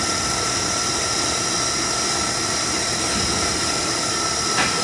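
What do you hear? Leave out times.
Electric potter's wheel running at a steady speed with a constant whine, while a trimming tool scrapes the clay foot of the turning pot. A few light knocks come through.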